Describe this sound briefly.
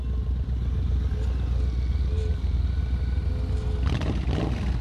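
Motorcycle engines running in a group, a steady low rumble throughout.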